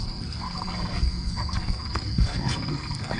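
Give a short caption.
Open-water ambience on a bass boat.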